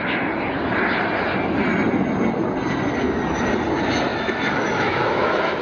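Belgian Air Force F-16's single Pratt & Whitney F100 turbofan on landing approach with gear down: a steady jet rumble and hiss with a thin high whine that slowly drops in pitch.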